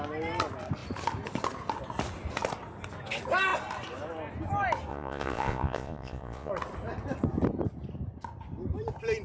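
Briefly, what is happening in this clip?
Pickleball play: an irregular series of sharp pops as paddles hit the hard plastic ball, with voices heard between the shots.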